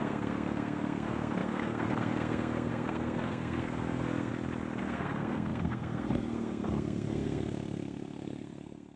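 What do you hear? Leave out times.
Dirt bike engine running steadily under way, with wind and road noise.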